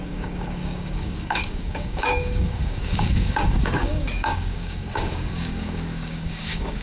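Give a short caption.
Metal spatula stirring and knocking in a small frying pan of frying food.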